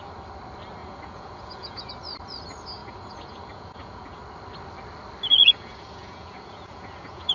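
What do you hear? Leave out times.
Pond ambience.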